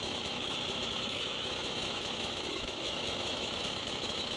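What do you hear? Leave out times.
Enduro motorcycle engine idling steadily.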